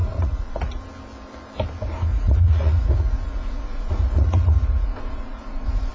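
A few soft clicks and low thumps, the loudest about two and a half seconds in, over a low rumble and a faint steady hum. This is handling noise from a computer mouse and desk close to the microphone.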